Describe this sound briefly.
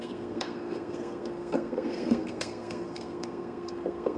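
Scattered small clicks, taps and rubbing as a ribbed rubber serpentine drive belt and a piece of cardboard are worked by hand onto a planer's metal pulley, with the clinking of locking pliers on the pulley. A steady low hum runs underneath.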